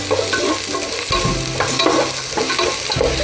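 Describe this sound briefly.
A wooden spatula stirs chopped vegetables and cashews in a non-stick wok while they sauté in oil, with a light sizzle. The spatula's scrapes and taps on the pan come at irregular moments.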